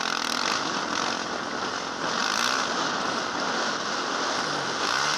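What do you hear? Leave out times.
Yamaha dirt bike engine being ridden hard, revving up and easing off as the rider works the throttle over a dirt motocross track.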